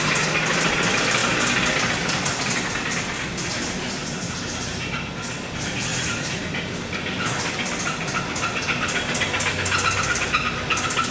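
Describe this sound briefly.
2015 Kia Sorento's 2.4-litre four-cylinder direct-injection engine running with a rapid knocking, the sign of a bad rod knock in the failed engine.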